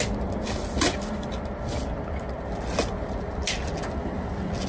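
A handful of short knocks and clunks, the loudest right at the start, as a plastic-wrapped refrigerator is shifted and tipped over on a pickup truck's metal bed, over a low steady rumble.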